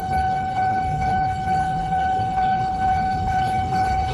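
Railway level-crossing warning alarm ringing steadily: one tone repeated in quick strokes, about four to five a second, with a low rumble underneath. A brief horn toot comes near the end.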